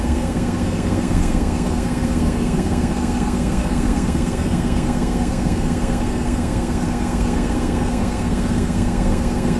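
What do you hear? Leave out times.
Cabin noise inside a BKM 333 trolleybus under way: a steady electric hum over road rumble and hiss, even throughout.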